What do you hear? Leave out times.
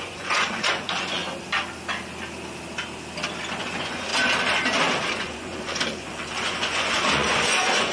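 Excavator's diesel engine running steadily while its ZATO hydraulic steel shears work a scrap steel pile, with repeated sharp clanks and crunches of scrap metal being bitten and shifted.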